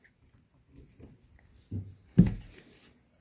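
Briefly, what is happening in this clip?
Small valve parts and a plastic cover clicking and knocking as they are handled and fitted together on a metal bench.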